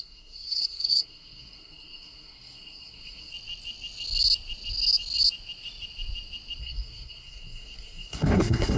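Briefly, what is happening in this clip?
Insects chirping: a steady, fast-pulsing high trill, with groups of three rising buzzy calls that swell and cut off sharply.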